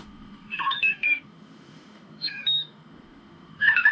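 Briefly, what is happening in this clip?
R2-D2 beeps and whistles played through the speaker of a Light My Bricks sound kit inside a Lego R2-D2 (75308).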